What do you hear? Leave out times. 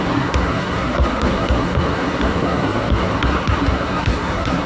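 Chalk tapping and scraping on a chalkboard while words are written: a run of light, irregular clicks over a steady low hiss.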